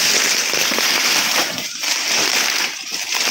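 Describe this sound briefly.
Dry sugarcane stalks and leaves rustling and crackling as cut cane is handled and loaded onto a bullock cart, with irregular small snaps.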